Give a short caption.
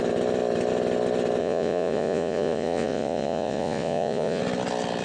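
Chinese-made gas chainsaw running throughout, revving up in repeated swells while it cuts through a tree limb.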